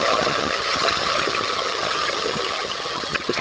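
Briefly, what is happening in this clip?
Shallow river rapids rushing over rocks.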